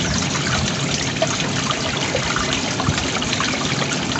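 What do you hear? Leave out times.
Small stone garden waterfall trickling and splashing steadily into a pond.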